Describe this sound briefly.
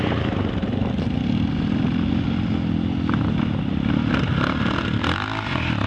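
Engines of quad bikes and large off-road motorcycles running as they pass and churn through a muddy track, the engine note rising and falling with the throttle.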